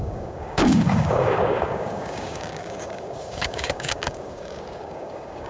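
A single hunting-rifle shot, a follow-up shot at a bull moose, its report rolling off and falling away over about a second. About three seconds later comes a quick run of sharp clicks, the rifle's bolt being worked.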